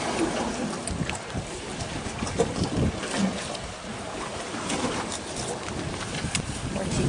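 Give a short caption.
Wind on the microphone and water moving around an open boat, with scattered knocks and scrapes as halibut are filleted with a knife and handled on the boat's metal fish-cleaning table.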